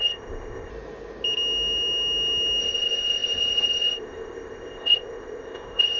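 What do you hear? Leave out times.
Multimeter continuity tester beeping as its probes touch points on a circuit board: one high steady tone, first a short beep.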